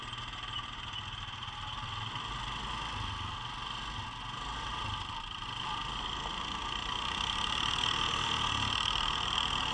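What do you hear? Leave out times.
Single-cylinder ATV engines, a Honda Foreman and a Yamaha Grizzly, idling steadily.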